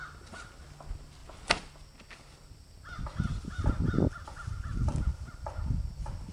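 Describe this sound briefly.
A bird calling over and over in quick runs of wavering, crow-like notes.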